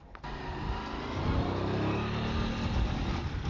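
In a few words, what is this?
motorcycle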